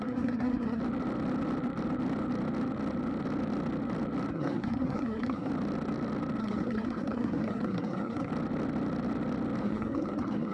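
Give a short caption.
Engine of a small ridden vehicle running steadily at an even cruising speed, heard from a camera mounted on the vehicle.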